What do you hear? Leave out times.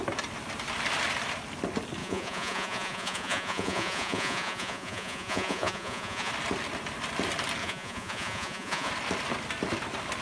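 Rotary parts feeder tumbling a load of small white plastic parts in its rotating drum: a continuous dense plastic clatter.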